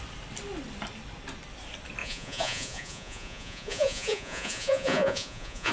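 Wet sounds of fingers mashing rice with dal on a steel plate and chewing, with scattered sharp clicks. Short high-pitched sounds come about three and a half and four and a half seconds in, the loudest of them a little after five seconds.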